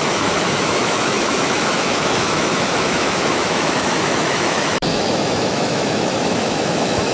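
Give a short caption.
Steady rushing of a shallow, rocky river.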